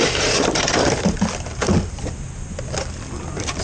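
Clear plastic clamshell tray sliding out of the open bottom of a cardboard statue box: a rustling slide with a few sharp crackles and knocks in the first two seconds, then fainter handling noise.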